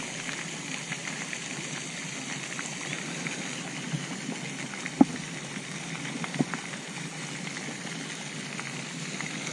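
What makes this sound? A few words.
water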